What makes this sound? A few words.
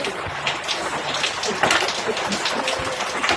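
rain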